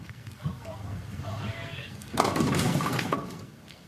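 Bowling ball rolling down the lane with a low rumble, then crashing into the pins about two and a half seconds in, a loud clatter that fades over about a second. The shot leaves the 2 pin standing.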